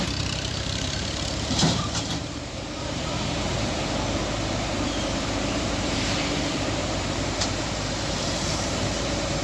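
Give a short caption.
Komatsu PC200 hydraulic excavator's diesel engine running under load as the machine climbs backwards onto a flatbed trailer, levering itself up with its arm, with a few sharp knocks and clanks.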